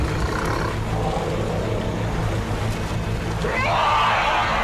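An African elephant gives a loud, harsh call that starts with a rising onset about four seconds in and carries on to the end. Under it runs a steady low drone.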